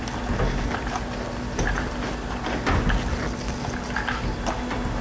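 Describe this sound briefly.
Irregular small clicks, knocks and rustles of hands gripping and turning the plastic body of a Cheerson CX-20 quadcopter.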